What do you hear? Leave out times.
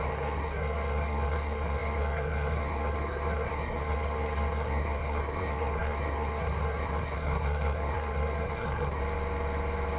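Ultralight trike's engine and pusher propeller running at a steady cruise setting in flight, a constant drone that holds one pitch throughout.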